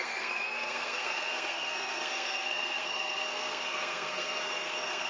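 Ninja CREAMi ice cream maker spinning on its Lite Ice Cream program, its motor whine rising over about two seconds and then running steady as the blade churns the frozen pint. The sound cuts off suddenly near the end.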